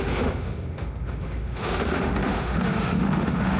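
Packing tape on a cardboard box being cut and pulled at by hand, with scraping and rustling on the cardboard; a longer run of scraping starts about one and a half seconds in.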